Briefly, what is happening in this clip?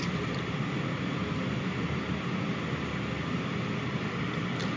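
Steady, even background noise, mostly a low rumble, with a few faint soft clicks scattered through it.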